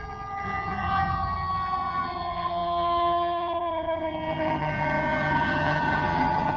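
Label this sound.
siren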